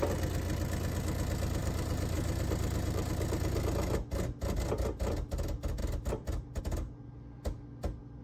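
Gaggia Classic Pro's vibratory pump, Gaggiuino-controlled, running with a fast steady buzz, then cutting in and out in short pulses for a few seconds before stopping. Two clicks follow near the end.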